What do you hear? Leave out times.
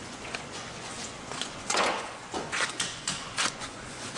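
Bagel dough being cut and handled on a wooden workbench: irregular sharp knocks and taps of the blade and hands on the board.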